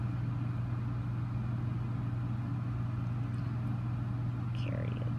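Window air conditioner running with a steady low hum. A brief faint chirp-like sound comes about four and a half seconds in.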